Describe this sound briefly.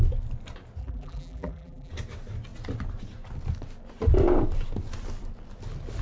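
Cardboard shipping case being opened by hand: flaps rustling and scraping, with three dull thumps as the flaps and the shrink-wrapped boxes inside are handled.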